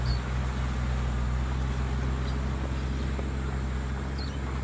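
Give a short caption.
Outdoor ambience.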